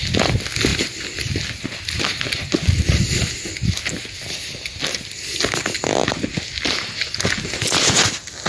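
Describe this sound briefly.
Footsteps through dry fallen leaves and brush at a walking pace, each step a short rustle.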